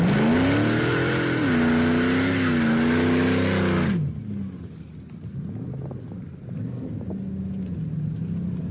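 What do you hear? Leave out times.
Pickup truck engine revving hard during a burnout.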